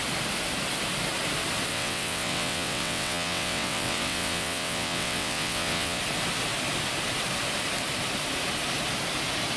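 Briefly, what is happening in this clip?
Waterfall on a forest stream pouring over rock into a pool: a steady rush of falling water.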